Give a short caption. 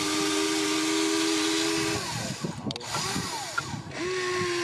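Small electric gear motors of a radio-controlled Caterpillar 330D model excavator whining in repeated runs as its tracks and arm are driven. Each run starts and stops abruptly, and the pitch shifts from one run to the next.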